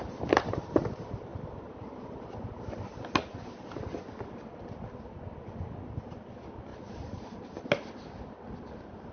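Paper cards, cardboard inserts and a small instruction booklet being handled and leafed through: soft paper rustling with a few short sharp snaps, two close together about half a second in, one near the middle and one near the end.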